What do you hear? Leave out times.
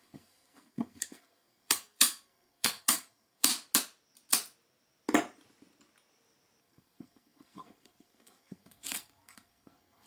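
Metal clicks and knocks from pliers and small steel nuts as the nuts are unscrewed from a small induction motor's bolts and set down on a table. The knocks are scattered.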